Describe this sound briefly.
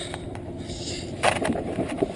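Alpine coaster sled running fast along its steel rail: a steady rolling rumble with irregular knocks and rattles as it runs downhill.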